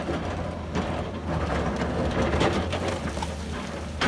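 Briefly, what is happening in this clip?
Volvo EC210B LC crawler excavator's diesel engine running steadily under load while its bucket digs into a fractured rock face, with frequent cracks and clatter of breaking stone and rock falling onto the rubble pile.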